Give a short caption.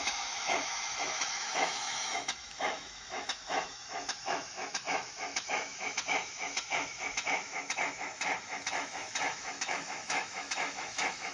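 Steam-locomotive sound from the Wheeltappers LT Pannier sound file, played by an ESU LokSound V4 Micro DCC decoder through the speaker of a Bachmann L92 London Transport pannier tank model.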